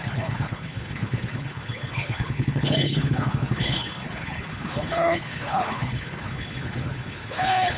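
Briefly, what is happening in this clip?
Many motorcycle and scooter engines running at low speed together as a procession rolls slowly past.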